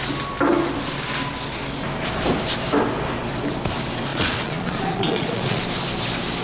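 A gloved hand pushing and folding a large mass of bagel dough on a wooden table, with soft handling sounds and scattered short knocks and clatter of kitchen utensils.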